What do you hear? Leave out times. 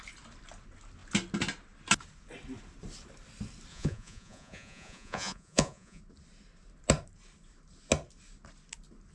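Knife chopping toad meat on a wooden stump chopping block.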